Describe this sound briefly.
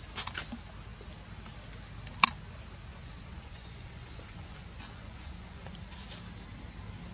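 Steady high-pitched drone of insects, unbroken, with a few sharp clicks scattered through it.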